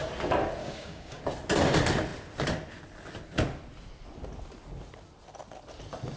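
Corrugated COLORBOND steel roofing sheet being handled and laid onto the roof: the thin metal sheet flexes and rattles, with scrapes and knocks as it is set down and pushed into place over the previous sheet, loudest about one and a half seconds in.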